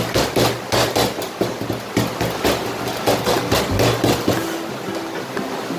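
Hands patting and pressing a sheet of pie-crust dough on a stainless-steel table: a string of dull slaps and knocks, about two or three a second, that stops about four seconds in.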